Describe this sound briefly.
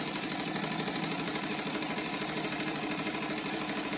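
Sewing machine running steadily at speed, a fast, even stream of needle strokes, stitching a fabric binding strip through the layers of a quilted rug's edge.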